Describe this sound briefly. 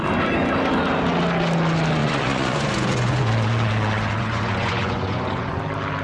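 Vintage single-engine piston fighter passing overhead.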